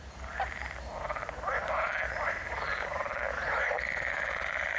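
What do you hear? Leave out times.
A chorus of many frogs croaking, their calls overlapping without a break.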